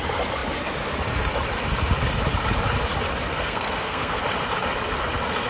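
Steady outdoor rushing noise with a low, uneven rumble of wind on the microphone, which swells briefly about a second in.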